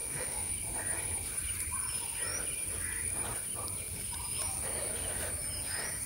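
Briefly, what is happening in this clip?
Steady high-pitched insect drone with a few short bird chirps over it.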